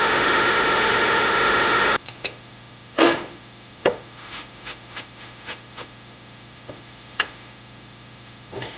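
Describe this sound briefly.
A drilling machine running steadily while a small bit drills a through hole in a jointer casting, a machine sound of several held tones.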